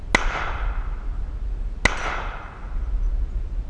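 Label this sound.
pistol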